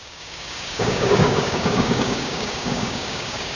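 Thunder rumbling over rain. It comes in about half a second in, is loudest soon after, and slowly dies away.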